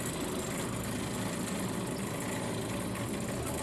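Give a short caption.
Steep-slope monorail car's drive unit running with a steady, unchanging drone as the car climbs its single rail.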